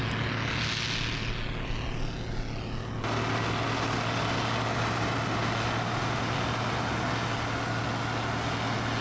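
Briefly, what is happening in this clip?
Massey Ferguson 760 combine harvester working, its six-cylinder Perkins diesel engine running steadily with a constant low hum.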